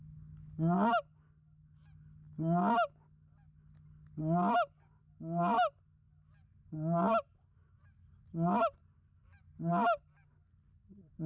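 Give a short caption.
Canada goose honks, loud and close like a hunter's hand-blown goose call.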